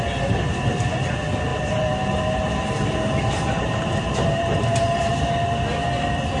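JR West 227 series electric train with a Toshiba IGBT VVVF inverter, heard from inside the motor car: the inverter and traction-motor whine rises slowly in pitch as the train accelerates, over a steady rumble of wheels on the rails. A short knock comes near the end.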